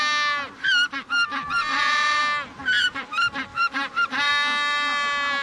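Male Magellanic penguin's loud ecstatic display call: three long drawn-out braying notes alternating with runs of short, quick gasping notes. The call claims the nest and the female.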